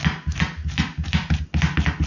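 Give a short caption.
Kitchen knife scraping the inside out of a squid tube on a wooden chopping board.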